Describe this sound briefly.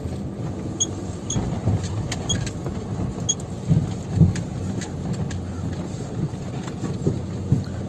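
Cabin of a 2010 Toyota Yaris rolling slowly over paving blocks.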